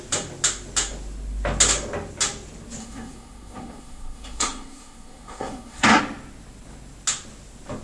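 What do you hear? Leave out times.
Toilet being cleaned by hand with a cloth: scattered light knocks and clicks against the bowl and seat.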